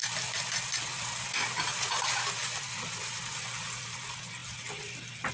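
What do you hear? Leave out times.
Coconut-milk sauce simmering and sizzling in a non-stick frying pan while a spatula stirs and scrapes through it. There are many small clicks and a few sharper knocks.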